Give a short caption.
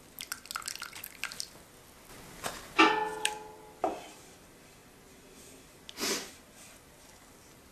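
Tea bags being lifted with a wooden spoon out of a stainless steel pot of brewed tea: tea drips and splashes, with small clicks and crackles.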